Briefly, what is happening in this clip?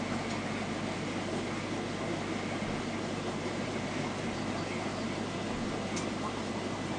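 Air-driven aquarium moving bed filter running: a steady hum from the air pump under the noise of air bubbling up through the ceramic media in the water.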